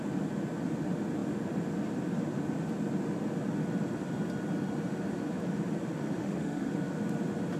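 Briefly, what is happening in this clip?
Steady cabin noise of a jet airliner on final approach: engine and airflow noise, with a thin whine that wavers slightly in pitch now and then.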